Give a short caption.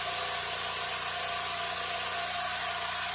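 Engine-driven circular saw blade of a homemade Lucas Mill-style portable sawmill running at speed and ripping a board from a log.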